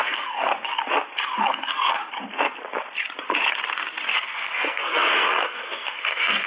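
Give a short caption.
Crunchy refrozen ice being chewed up close to a lapel microphone.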